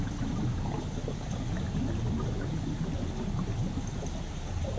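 River current heard underwater among stones: a steady low churning rumble with faint bubbling and gurgling.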